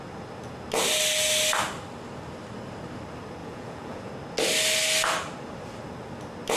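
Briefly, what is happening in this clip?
Koganei pneumatic air cylinder stroking back and forth as its valve is switched.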